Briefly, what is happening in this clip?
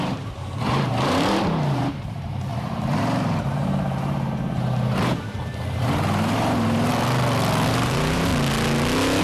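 Rock bouncer's engine revving hard in repeated throttle bursts, its pitch rising and falling, with brief lifts off the throttle between bursts, typical of a buggy working its way up a technical rock hill climb.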